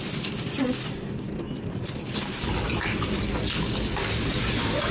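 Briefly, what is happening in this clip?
Close-miked eating sounds.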